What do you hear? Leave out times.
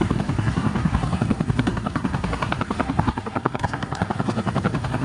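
Helicopter on the ground with its rotor still turning, the blades beating in a rapid, even rhythm over the turbine's running sound.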